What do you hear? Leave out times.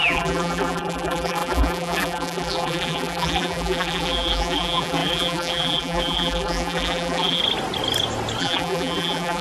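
Birds chirping and calling.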